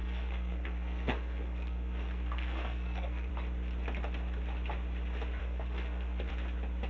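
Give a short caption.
Steady low electrical hum.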